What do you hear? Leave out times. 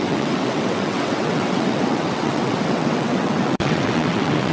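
Rough surf breaking and washing up a sandy beach: a steady, even rush of waves.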